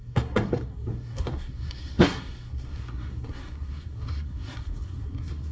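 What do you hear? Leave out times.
Light metallic clicks and clinks of a socket on an extension.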